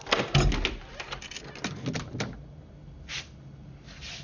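Locks on an apartment door being undone: a quick run of metallic clicks and rattles over the first couple of seconds, followed by two short soft whooshes.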